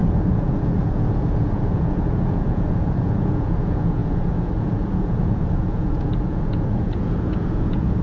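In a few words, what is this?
car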